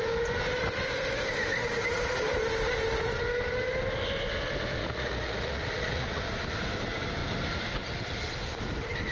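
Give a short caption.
Electric go-kart's motor whining.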